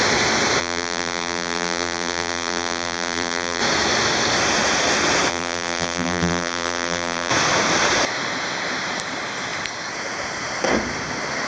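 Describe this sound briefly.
Waterfall rushing steadily, heard close under the falling water.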